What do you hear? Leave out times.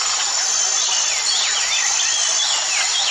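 Forest ambience of insects and birds.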